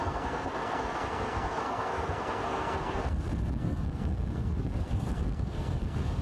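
Loud steady rushing noise which cuts off suddenly about three seconds in. It gives way to low, rumbling wind buffeting the microphone of a moving vehicle.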